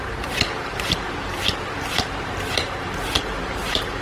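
Trading cards being flicked one at a time off a hand-held stack, a short sharp snap about every half second, eight in all.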